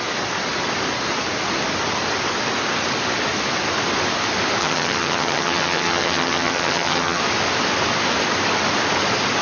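Shallow mountain stream rushing and splashing over rocks and a small cascade: a steady, even rush of water that fades in at the start.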